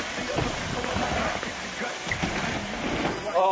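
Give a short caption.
BMX bike tyres rolling across a ramp surface.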